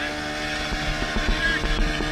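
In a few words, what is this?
fire pump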